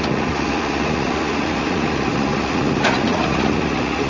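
JCB 3DX backhoe loader's diesel engine running steadily under hydraulic work as the backhoe arm and bucket move, with a short knock about three seconds in.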